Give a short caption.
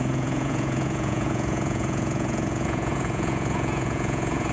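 A small motorboat's engine running steadily while the boat is under way, at an even pitch.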